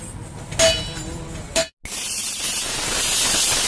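A few sharp metal clinks and knocks, one ringing briefly, as a moped's front fork tube is worked in a metal jig. After a sudden cut about halfway through, a pressure washer jet hisses steadily as it blasts water onto a wheel hub.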